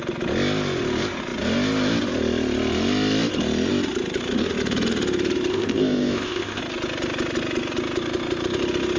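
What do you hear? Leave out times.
KTM 300 two-stroke dirt bike engine working at low speed. It revs up in short throttle blips and drops back toward idle again and again as it crawls over rough trail.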